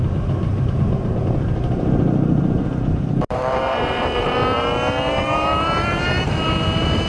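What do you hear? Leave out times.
Motorcycle engine running under way with wind noise, a steady low drone.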